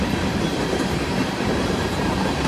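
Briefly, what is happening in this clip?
Empty aluminum coal hopper cars of a freight train rolling past.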